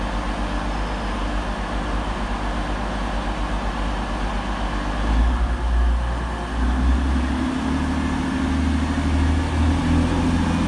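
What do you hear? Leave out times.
Class 185 diesel multiple unit idling at the platform.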